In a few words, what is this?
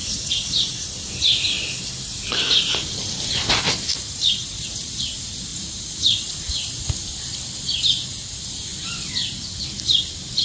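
bird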